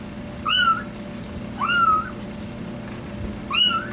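Young kittens mewing: three short, high-pitched mews, each rising in pitch, a second or more apart.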